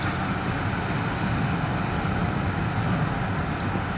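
Steady road and engine noise of a moving car, heard from inside the cabin, with a low rumble.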